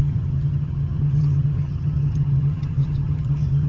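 Steady low rumble of a car's engine and tyres on the road, heard from inside the cabin while the car is driven.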